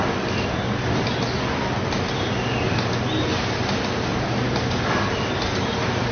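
Computer mouse button clicked over and over, about once every second, each click a sharp double tick, over a low steady hum.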